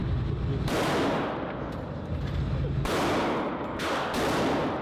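Four gunshots at an indoor shooting range, each followed by a long echo in the hall. One comes about a second in, one about three seconds in, then two in quick succession about four seconds in.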